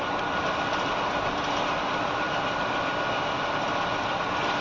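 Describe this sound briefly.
A 1999 Nova Bus RTS-06 transit bus with its Detroit Diesel Series 50 diesel engine running steadily: an even drone with a constant high whine and no change in pitch. A few brief knocks or rattles come through it.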